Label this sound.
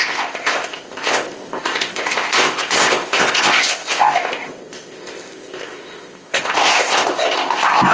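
water tap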